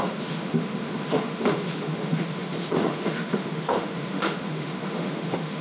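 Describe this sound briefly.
About a dozen light clicks and taps at irregular spacing.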